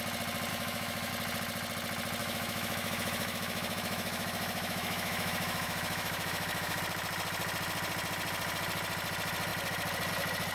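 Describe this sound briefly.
Two-wheel walking tractor engine running steadily while pulling a loaded trailer through deep mud.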